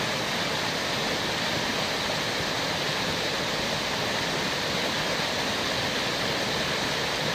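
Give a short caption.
Running water: a steady, even rush with no separate splashes or drips standing out.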